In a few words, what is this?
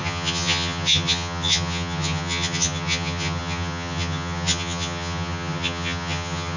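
model kit parts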